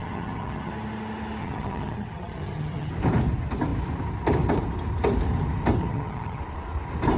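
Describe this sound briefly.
Garbage trucks at work, their diesel engines running and revving up and down under hydraulic load.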